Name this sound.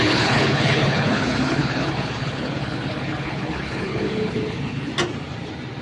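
traffic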